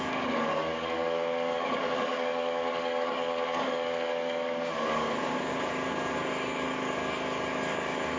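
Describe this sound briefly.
A small nail-salon-kit airbrush compressor running steadily, with the hiss of air and thinned acrylic paint spraying from the airbrush.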